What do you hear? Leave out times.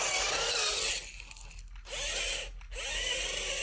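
Electric motor and gears of a WLtoys RC rock crawler whining in stop-start bursts as it drives through a muddy puddle, with water splashing. The motor drops out briefly several times.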